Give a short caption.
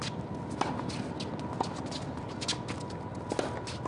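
Tennis racket hitting the ball on groundstrokes.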